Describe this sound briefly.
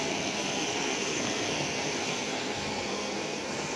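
Roll grinding machine grinding a corrugated roll under flowing coolant.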